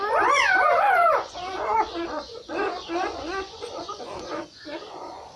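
A litter of newborn puppies crying and whimpering together, many overlapping high cries; the loudest, longest cries come in the first second and a half, then shorter ones keep on.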